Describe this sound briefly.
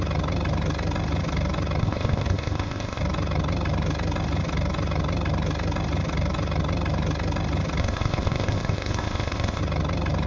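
A steady engine hum like an idling motor, holding one even pitch with no revving or change.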